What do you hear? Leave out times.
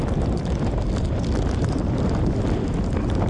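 Car driving: a steady low rumble of road and wind noise that holds at an even level with no breaks.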